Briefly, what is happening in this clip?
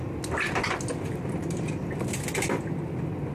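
Kitchen scissors snipping through mantis shrimp shell, trimming off legs and sharp edges.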